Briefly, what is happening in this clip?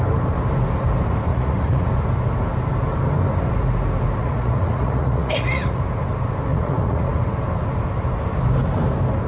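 Steady road noise inside a car cruising at highway speed: a low, even rumble of tyres and engine.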